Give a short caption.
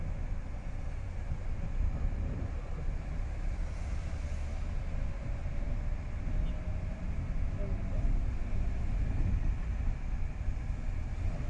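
Inside a car driving on a wet road: a steady low rumble of the engine and tyres, with a hiss of tyres on wet pavement.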